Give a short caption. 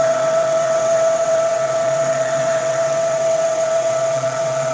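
Homemade CNC table's axis drive motors running as the gantry moves a marker pen over plywood.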